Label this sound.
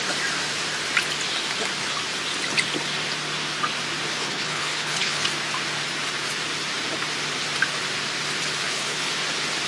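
ambient noise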